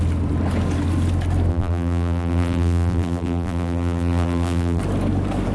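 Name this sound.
outboard motor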